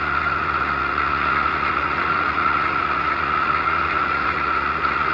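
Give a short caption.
Street motorcycle's engine running steadily under way.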